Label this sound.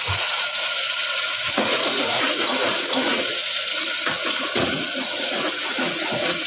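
frying food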